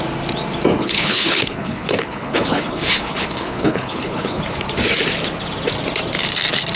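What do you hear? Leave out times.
Irregular clicks, knocks and scrapes of hands and tools working at a metal bricklaying profile and its string line.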